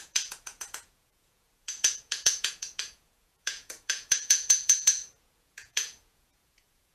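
Small hammer tapping a twisted steel hose clamp held on a steel tube: light, quick metallic taps, about six or seven a second, in three runs with short pauses, then two last taps. The clamp, bent out of shape, is being dressed back into a true circle.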